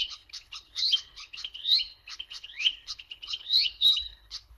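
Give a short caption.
Sikatan emas, a Ficedula flycatcher, singing in bursts of fast, high chattering and trilling phrases, with short pauses between the bursts.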